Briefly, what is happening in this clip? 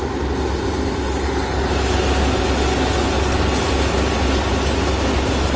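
Kubota ER470 combine harvester running as it harvests rice.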